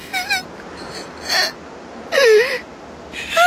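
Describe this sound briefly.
A boy's voice crying in an anime dub: small sniffling catches of breath.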